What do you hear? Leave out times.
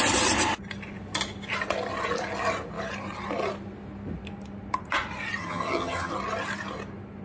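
A wire whisk beating sauce in a metal saucepan, a dense rapid clicking and scraping over a low hum.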